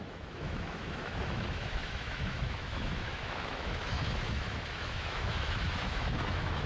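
Wind buffeting the microphone in gusty low rumbles over a steady hiss of skis sliding on packed, groomed snow, growing louder about half a second in.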